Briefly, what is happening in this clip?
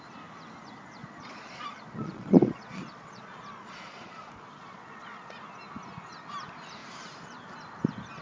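A flock of waterbirds calling without a break, many overlapping short calls.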